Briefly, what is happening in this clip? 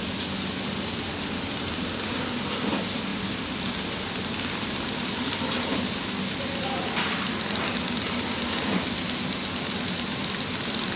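Horizontal flow-wrap packing machine running: a steady, even mechanical noise from its conveyor and wrapping section.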